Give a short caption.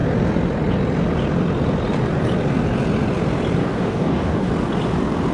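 Steady low rumble of distant engines with harbour wind and water noise, and faint short high chirps now and then.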